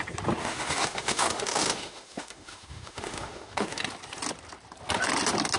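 Cardboard packaging being ripped and torn away and plastic stretch wrap crackling as it is cut and pulled off: a run of irregular rips and rustles with a few sharp knocks, and a longer tear near the end.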